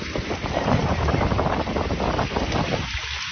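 Wind buffeting a phone's microphone outdoors, a steady rushing noise.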